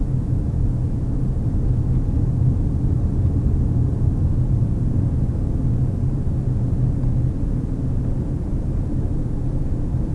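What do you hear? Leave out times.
Steady low rumble of a car driving, road and engine noise with little above it.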